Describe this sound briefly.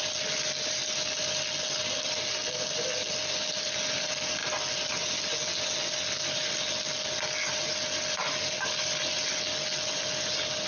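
Whole shrimp frying in a metal pan on a gas stove, with a steady sizzle and a faint steady hum underneath.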